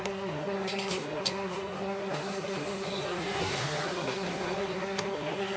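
A steady machine hum with several fixed tones runs under the work on an iron griddle. A steel spatula taps and scrapes a few times, and an aloo paratha sizzles as it is pressed down, about three and a half seconds in.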